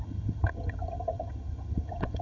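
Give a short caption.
Muffled underwater sound from a camera held beneath the river surface during a fish release: a low gurgling rumble with scattered sharp clicks and knocks of water and handling against the camera.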